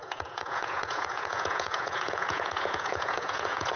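A crowd applauding: scattered claps that fill out into steady, dense clapping within the first second.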